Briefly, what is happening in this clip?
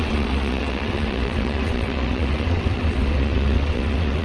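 Diesel bus engines running at a bus station.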